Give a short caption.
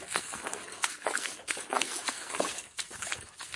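Small lake waves lapping and sloshing irregularly against a pebble shore.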